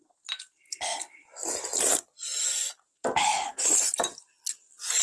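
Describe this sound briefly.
Eating at the table: spoons and chopsticks clinking against bowls in irregular short clicks.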